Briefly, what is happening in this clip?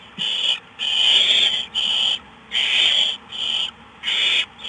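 Barn owl nestlings giving their rasping, hissing begging calls, the 'snore' that owlets use to demand food.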